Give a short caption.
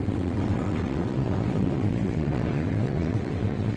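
Loud, steady rumble of a double-stack intermodal freight train's well cars rolling past on steel wheels, with scattered clicks and clanks from wheels and couplings.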